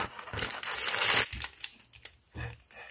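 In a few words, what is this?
aluminium foil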